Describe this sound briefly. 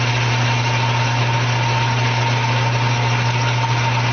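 Metal lathe running while turning aluminum.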